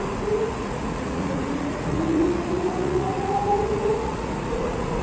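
Electric commuter train accelerating from a stop, heard from the driver's cab: the traction motor whine rises steadily in pitch over the rumble of the wheels on the rails.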